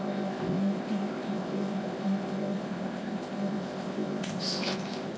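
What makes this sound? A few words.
MIG welder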